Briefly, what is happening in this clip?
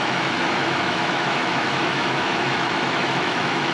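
A grinder running steadily as it cleans up fresh welds on a steel sprocket plate.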